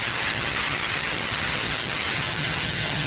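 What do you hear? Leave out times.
Steady high hiss of forest ambience that slowly grows louder.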